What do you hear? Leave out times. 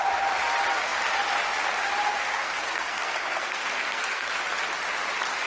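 Large concert-hall audience applauding.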